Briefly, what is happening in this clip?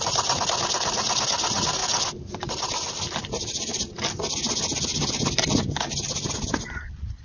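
Steel wire brush scrubbing rust off a wet steel chisel.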